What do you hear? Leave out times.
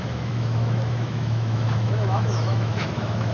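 An Isuzu Rodeo SUV's engine running with a steady low hum.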